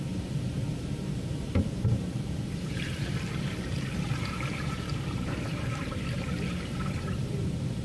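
Liquid pouring for about four seconds, after two sharp knocks, over a steady low hum.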